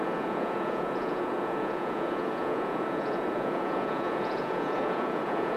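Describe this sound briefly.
Train noise in a station: a steady mechanical drone with several high, steady whining tones as a Class 310 electric multiple unit draws slowly along the platform.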